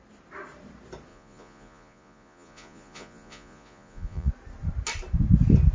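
Pencil pressed hard on paper over a wooden desk, going back over drawn lines to darken them. At first only a few faint scratches, then, about two-thirds of the way in, a run of loud, quick, low rubbing strokes.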